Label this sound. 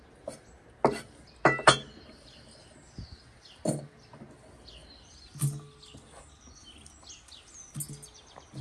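knocking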